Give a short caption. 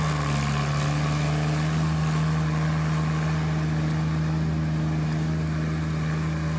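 Sonalika GardenTrac mini tractor's diesel engine running under load as it pulls a rotary tiller through wet paddy mud.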